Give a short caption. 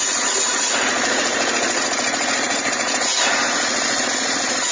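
Large engine-driven circular saw blade cutting through a log, a loud continuous sawing sound whose tone shifts several times as the wood is pushed into the blade.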